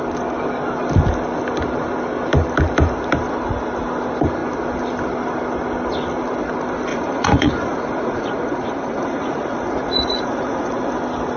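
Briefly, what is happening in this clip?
Steady hum and hiss of an induction cooktop heating a stainless steel pot of soup.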